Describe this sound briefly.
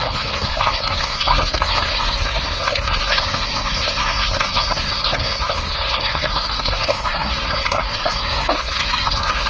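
Water trickling steadily, a stream still flowing beneath the snow and ice.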